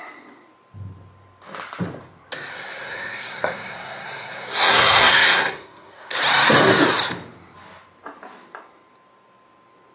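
Cordless drill whirring, then drilling two holes through thin .025 aluminum wing skin: two loud grinding bursts of about a second each, a second and a half apart. A few light clicks follow.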